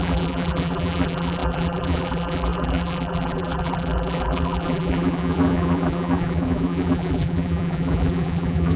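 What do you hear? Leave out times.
Cabin noise of a Cessna 152 landing: the four-cylinder Lycoming engine's drone mixed with rushing air.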